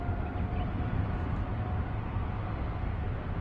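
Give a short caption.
Jet airliner passing with engines running.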